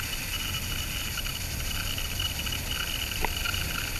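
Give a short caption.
Low rumble and hiss of a handheld camera's microphone being moved about.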